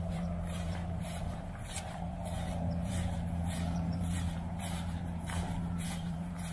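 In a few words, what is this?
footsteps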